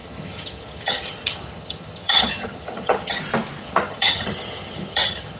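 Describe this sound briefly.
Diced potato, onion and egg mixture being stirred in a ceramic bowl.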